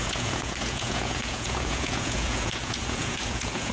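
Burning sparkler crackling: irregular sharp pops and snaps, a few a second, over a faint hiss.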